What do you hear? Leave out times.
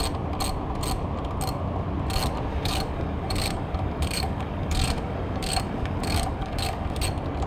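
Hand socket ratchet clicking in repeated strokes as it runs the front brake caliper mounting bolts in snug, not yet torqued.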